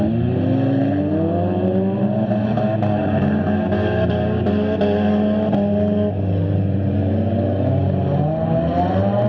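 Several stock front-wheel-drive car engines running and revving at once, their pitches rising and falling over one another.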